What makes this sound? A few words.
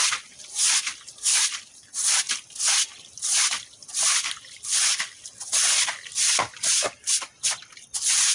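broom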